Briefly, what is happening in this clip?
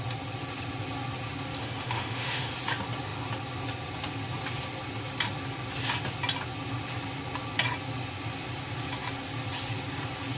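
Kitchen utensils clicking and scraping against a pot or bowl while food is stirred.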